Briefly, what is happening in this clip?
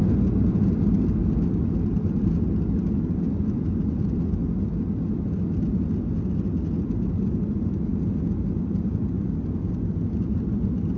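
Cabin noise of a Boeing 737-800 with CFM56-7B engines on short final, a steady low rumble.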